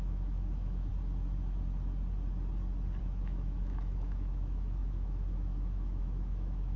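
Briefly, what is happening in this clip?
Steady low rumble of an idling engine, unchanging throughout.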